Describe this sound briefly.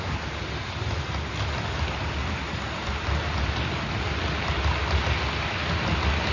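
H0-scale model train running along the track: a steady rolling rustle of wheels on the rails over a low hum, growing gradually louder.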